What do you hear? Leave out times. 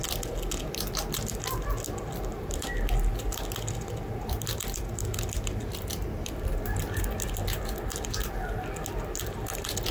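A rat gnawing and chewing a crunchy cheese snack: quick runs of small crisp crunches and clicks, with short pauses between the runs.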